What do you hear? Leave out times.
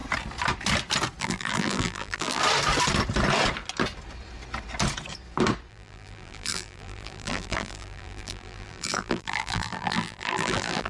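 Plastic housing and inner frames of a Keurig coffee machine being pried apart and handled by hand: an irregular run of snaps, knocks and clinks of plastic and small metal parts on a workbench.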